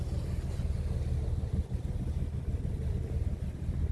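Steady low rumble on a fishing boat at sea: wind buffeting the microphone over a faint, even engine hum.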